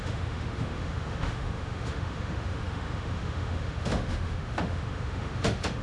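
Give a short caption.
Metal window regulator of a 1999 Ford Ranger knocking, clicking and rattling against the inside of the door shell as it is worked loose and lifted out, with irregular knocks.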